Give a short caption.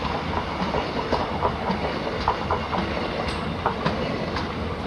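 Talgo Pendular train hauled by a Renfe class 354 diesel locomotive approaching and passing.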